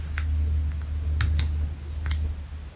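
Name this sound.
fishing reel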